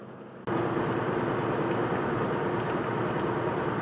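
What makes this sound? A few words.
truck air horn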